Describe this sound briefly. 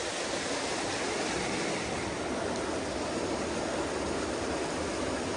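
Mountain stream running over rocks in shallow riffles, a steady rush of water.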